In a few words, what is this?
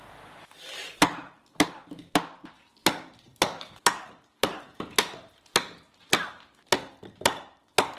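wood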